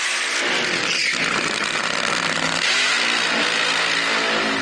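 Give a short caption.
Supercharged nitro drag-racing engines, very loud.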